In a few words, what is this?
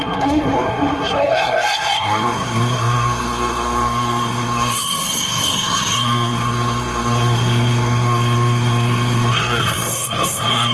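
bench grinder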